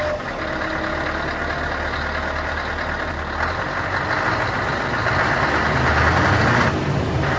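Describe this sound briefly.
Heavy truck engine running steadily.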